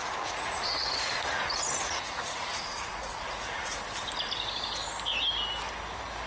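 Paws rustling and crunching through dry fallen leaves as dogs walk about, with a few short bird chirps in the background.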